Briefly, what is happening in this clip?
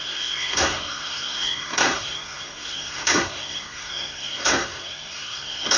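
A long steel bar is rammed down repeatedly against a tractor tire's bead to break it off the steel rim.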